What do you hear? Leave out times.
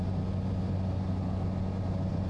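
A light aircraft's engine and propeller drone steadily inside the cabin as the plane climbs after takeoff: a loud, even, low hum with steady tones over it.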